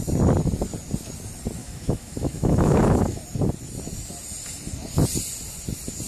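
Wind buffeting the microphone in irregular gusts of low rumbling, the strongest about three seconds in, over a steady high hiss.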